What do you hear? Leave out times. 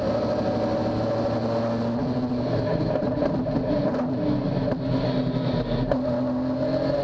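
Modified BMW S54 straight-six of a 1994 Super Touring race car, heard from inside the cabin under racing load. Its pitch falls and rises several times as the car slows for corners and accelerates out again.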